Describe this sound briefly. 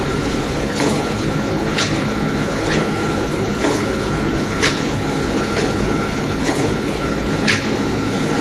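Automatic lavash bread oven and conveyor running steadily.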